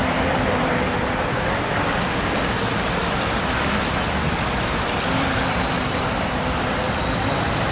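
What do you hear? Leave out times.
Small electric outrunner motor of a radio-controlled PT50 hydrofoil boat model running, a faint whine that comes and goes over a steady outdoor noise of water and wind.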